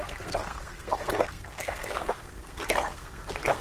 Lithuania, Mindunai, on lakeshore
evening on the lakeshore...lots of human sounds:)
July 2014